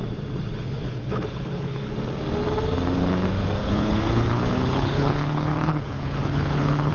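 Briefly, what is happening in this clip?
Kawasaki Versys 1000 SE's inline-four engine running under way with rushing wind.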